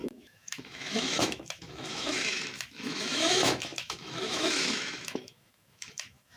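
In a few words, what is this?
toy RC car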